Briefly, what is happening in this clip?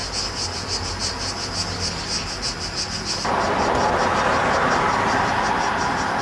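Cicadas buzzing in a high, evenly pulsing chorus.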